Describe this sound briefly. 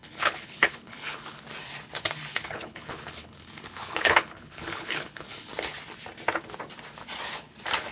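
Large, grungy handmade paper pages of a junk journal being turned by hand one after another: repeated brief paper rustles and crinkles at an uneven pace.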